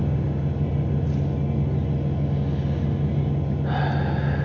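Steady low machine hum in the room, with a short sniff about four seconds in as the perfume dabbed on the wrist is smelled.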